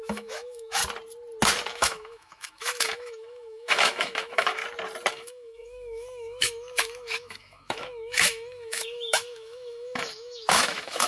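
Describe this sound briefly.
Machete blows chopping and splitting green bamboo.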